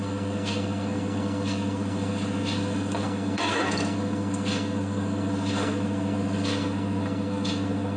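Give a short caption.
Light scraping and tapping of a slotted spatula against a frying pan and plate as potato slices are lifted out and laid down.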